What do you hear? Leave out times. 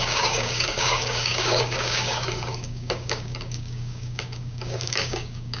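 Close handling noise from classroom materials being moved.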